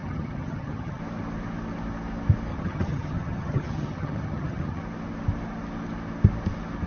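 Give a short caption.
Steady low electrical hum with a faint hiss, broken by a few soft low knocks.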